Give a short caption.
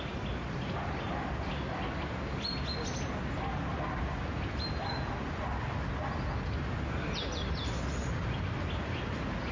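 Small songbirds calling.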